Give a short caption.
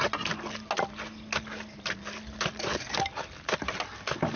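Wooden pestle pounding and mashing a soft mixture in a clay mortar.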